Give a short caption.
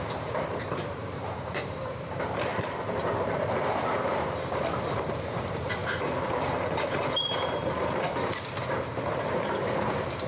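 Caterpillar 329E hydraulic excavator demolishing a concrete-block wall: the diesel engine running under load, with a steady clatter of breaking blocks, falling rubble and knocks of the demolition attachment against the structure.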